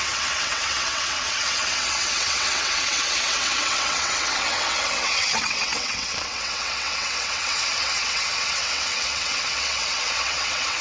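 Track-mounted cutting torch hissing steadily as its jet cuts through thick steel plate, with a brief spell of crackling pops about five seconds in. The hiss stops abruptly near the end.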